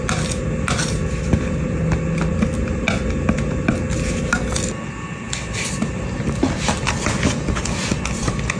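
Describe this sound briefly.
Metal ink knife working thick letterpress ink on a hard slab: irregular sharp clicks and taps as the blade scrapes, folds and spreads the ink.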